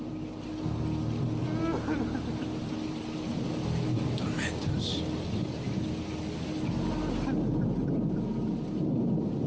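Thunderstorm: rain falling steadily with rolling thunder, the rumble growing louder near the end.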